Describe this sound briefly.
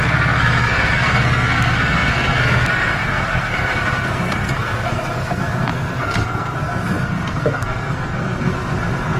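Small outboard motor on an open skiff being started: a few knocks and clicks.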